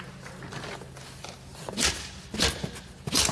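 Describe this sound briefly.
Tennis racket being smashed.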